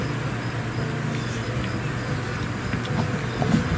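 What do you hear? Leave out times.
Steady low background hum, like distant traffic.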